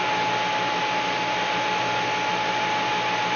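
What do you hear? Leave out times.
TIG welding arc from a Miller Dynasty 350 on stainless sanitary tubing, run at a set current with no pulse: a steady hiss with a constant high whine.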